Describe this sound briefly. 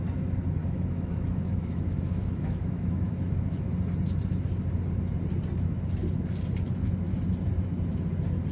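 Steady low rumble inside a moving train carriage, its wheels running on the rails, with faint steady whining tones from the running gear above it.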